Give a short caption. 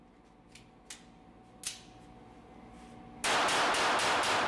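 Beretta 87 Target .22 LR semi-automatic pistol firing two quick strings of about five shots each.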